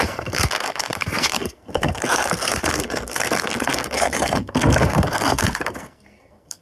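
Plastic toy packaging crinkling and rustling as it is handled close to the microphone while the figure is taken out; the crackling stops suddenly about six seconds in.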